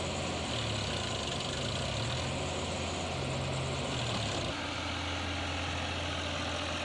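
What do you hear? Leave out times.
Diesel engines of a backhoe loader and a Massey Ferguson tractor running steadily at low speed.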